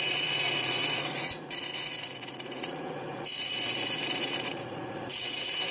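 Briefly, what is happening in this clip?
Benchtop band saw running with its blade cutting thin lite plywood.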